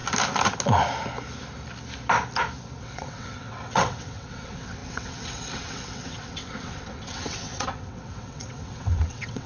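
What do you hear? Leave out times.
Bowls, a plate and a spoon clinking and knocking together as the table is cleared after a meal.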